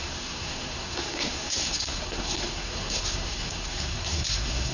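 Fingers picking and pulling at the edges of a stiff, coated cardboard blush box, making a few faint scattered clicks and scratches.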